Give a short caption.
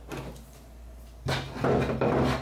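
A wooden board handled on a cutting mat.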